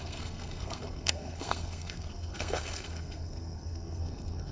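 Hooked fish splashing at the surface as it is reeled toward the boat, over a steady low hum, with one sharp click about one and a half seconds in.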